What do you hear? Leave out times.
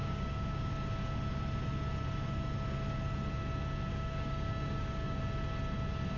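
Helicopter in flight, heard from inside the cabin: a loud, steady low drone of rotor and engine with a constant high whine over it.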